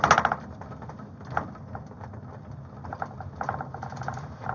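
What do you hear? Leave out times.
Steady low hum of a patrol car heard from inside its back seat, with scattered light clicks and a few short, muffled voices.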